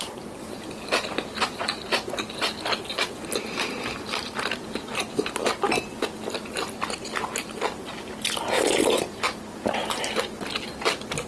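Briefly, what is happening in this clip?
A person chewing and crunching mouthfuls of yeolmu kimchi bibimbap, with many small mouth and utensil clicks.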